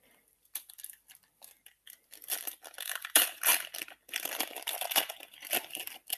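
A foil trading-card pack being torn open by hand, the wrapper crinkling and crackling. It starts faint and gets louder after a couple of seconds as the pack is ripped and peeled apart.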